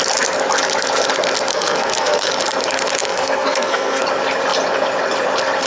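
Small clear plastic packets crinkling and rustling as they are handled close up, with many sharp little crackles. A faint steady hum runs underneath.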